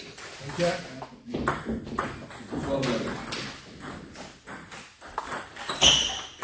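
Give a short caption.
Table tennis ball clicking off paddles and the table in quick back-and-forth rallies, sharp pinging taps at irregular intervals with short pauses between points.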